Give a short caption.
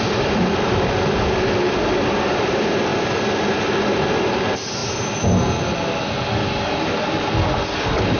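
1981 Illig UA150 vacuum-forming machine running through a forming cycle, a loud steady machine noise.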